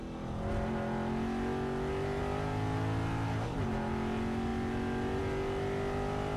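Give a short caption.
Aston Martin V8 Vantage GT4 race car's V8 engine heard from inside the cockpit, pulling hard through the gears. The pitch climbs and drops back at each upshift.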